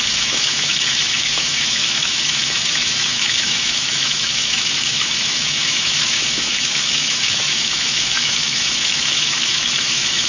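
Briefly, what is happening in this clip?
Flour-coated chicken pieces deep-frying in hot oil in a stainless steel pan: a steady sizzle with fine crackling, and a few soft low knocks.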